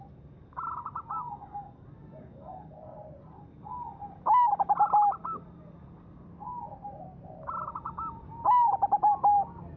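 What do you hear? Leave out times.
Zebra dove cooing.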